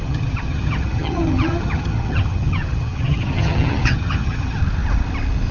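Wind rumbling on the microphone in the open, with many brief high chirps that slide downward, scattered throughout.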